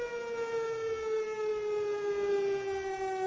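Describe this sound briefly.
Air-raid siren winding down.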